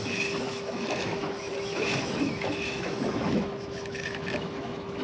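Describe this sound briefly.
Wind and water noise around a boat at sea, with a steady hum underneath.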